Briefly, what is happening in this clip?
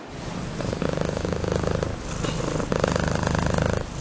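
Domestic cat purring steadily close to the microphone: a low rumble that swells and eases with each breath in and out.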